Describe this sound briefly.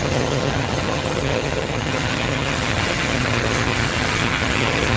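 Jet airliner passing close by the runway, its engines making loud, steady noise.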